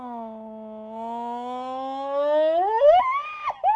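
A woman's long drawn-out vocal "ooh", held low at first, then rising steeply about three seconds in into a high-pitched squeal that breaks off near the end.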